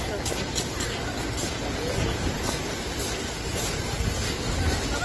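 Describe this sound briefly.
Outdoor ambience of a seaside promenade: faint, indistinct voices of people nearby over a steady background.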